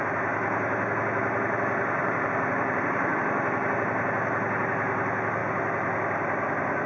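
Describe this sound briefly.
Semi truck's diesel engine running at low speed, heard from inside the cab.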